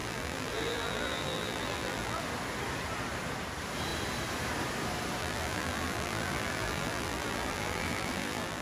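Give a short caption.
Indoor water park: a steady rush of running and splashing water from the splash-play slides, with children's voices calling out and echoing across the hall.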